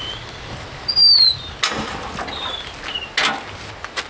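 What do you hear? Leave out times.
Knocks and clunks of gear being handled on the back of a pickup truck.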